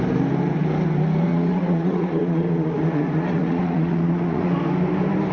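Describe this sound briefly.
Engines of autocross race trucks running hard on a dirt track: a steady low drone, with engine notes rising and falling as the trucks accelerate and lift off through the corners.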